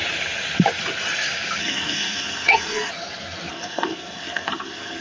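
Beef and masala frying in ghee in a clay handi, sizzling steadily while a spatula stirs and scrapes. A sharp knock of the spatula against the clay pot about two seconds in is the loudest sound. The sizzle drops off soon after, leaving quieter scraping and light taps.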